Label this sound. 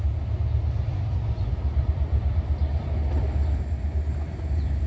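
train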